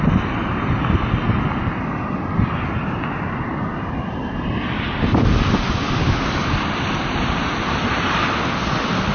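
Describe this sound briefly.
Steady roar of rough surf breaking on the shore, with wind buffeting the microphone in gusts.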